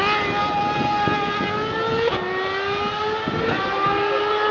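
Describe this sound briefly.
Lotus Renault R31 Formula One car's 2.4-litre V8 doing donuts, its engine pitch wavering rapidly up and down as the throttle is worked.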